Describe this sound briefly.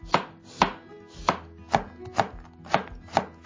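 Chef's knife chopping a peeled carrot on a cutting board.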